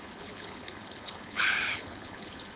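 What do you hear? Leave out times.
Steady outdoor ambience: an even rushing noise, in the manner of running water, under a constant high-pitched whine.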